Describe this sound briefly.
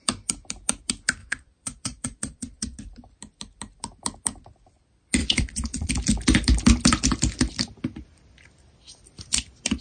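Pearly marbling slime squished and pressed by hand in plastic tubs, giving quick wet clicks and crackling pops as air pockets burst.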